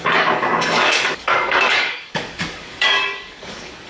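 Steel motorcycle wheel chock parts being unboxed and set down on the lift's steel deck: several clanks and knocks amid cardboard handling, with a short metallic ring about three seconds in.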